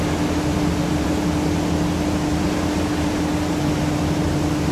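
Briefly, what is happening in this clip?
Steady hiss with a constant low hum running underneath, unchanging throughout.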